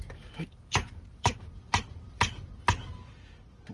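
Five sharp knocks at about two a second, each with a brief ring. They are blows struck to work a badly bent Mora knife loose from the wood it is stuck in on a chopping block.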